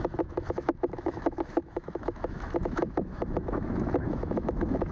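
Mountain bike rolling fast over a dry, rough dirt trail: a rapid, uneven clatter of ticks and knocks from the bike rattling over the ground, over a low rumble of tyres and wind on the microphone.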